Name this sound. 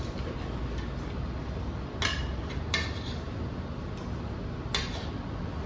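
spoons and puris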